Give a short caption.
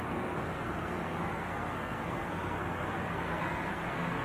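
Steady engine hum and road noise of a moving car, heard from inside the car.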